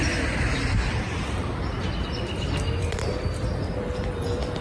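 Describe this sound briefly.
A dove cooing.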